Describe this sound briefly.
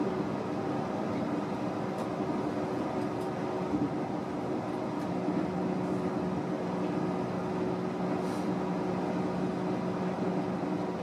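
Yurikamome automated guideway train running on rubber tyres along its concrete guideway, heard from inside the car: a steady rolling rumble and hiss under a steady motor hum.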